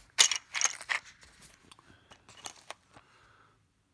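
Clattering handling noise: a quick cluster of loud sharp clicks about half a second in, then scattered lighter clicks that die away, as a clear plastic case of wood carving knives is moved and handled.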